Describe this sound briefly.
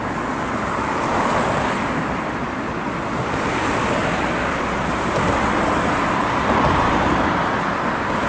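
Highway traffic ambience: a steady stream of vehicles passing.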